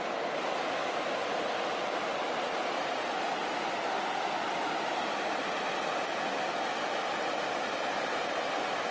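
River water cascading over a broad, low sloping rock ledge: a steady, unbroken rush of falling water.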